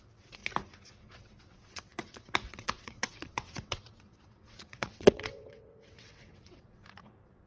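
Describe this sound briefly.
Oracle card deck being shuffled by hand: a quick, uneven run of card clicks and slaps.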